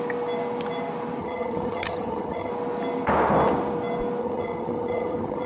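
A single sharp metallic clink of surgical instruments about three seconds in, ringing briefly as it dies away, after a smaller click a second earlier. A steady low tone hums underneath throughout.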